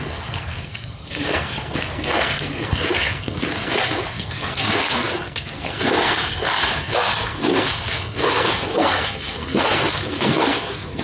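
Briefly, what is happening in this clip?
Long-handled scrub brush pushed in repeated strokes through shallow water across the floor of a tarpaulin-lined tank, each stroke splashing.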